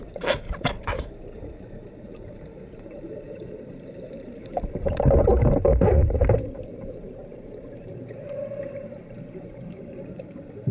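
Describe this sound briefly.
Muffled underwater sound picked up through a GoPro dive housing just below the surface. A steady low hum runs throughout.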